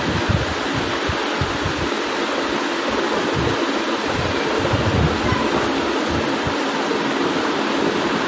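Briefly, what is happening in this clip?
Steady hiss-like background noise from the recording, with scattered faint low thumps.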